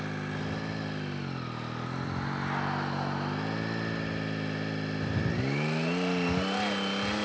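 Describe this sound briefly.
Motorcycle's three-cylinder engine running under load.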